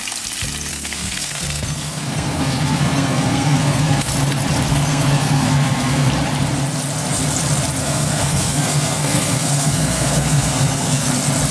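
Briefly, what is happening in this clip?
Tuyo (dried salted fish) frying in very hot oil in a nonstick pan, the oil hot enough to crisp the fish.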